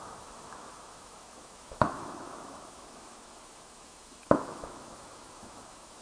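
Aerial fireworks shells bursting: two sharp booms about two and a half seconds apart, each followed by a rolling echo that dies away.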